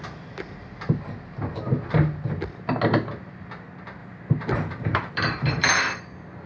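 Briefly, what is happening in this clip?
Irregular clicks and knocks of a metal tool rod against the black plastic pulley and metal plate of a Brastemp Ative washing machine's transmission while the new gear set is being seated.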